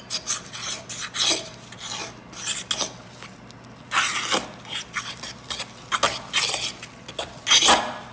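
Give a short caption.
Metal fork stirring a flour-and-warm-water mix in a mixing bowl as it comes together into frybread dough, with rapid, irregular scrapes and clicks of the fork against the bowl.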